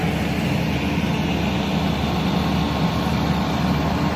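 Moored ship's onboard machinery running: a steady low drone with an even hum and no change in pitch or level.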